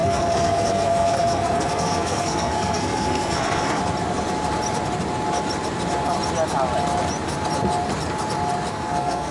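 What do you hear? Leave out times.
Jet airliner cabin noise on the landing rollout.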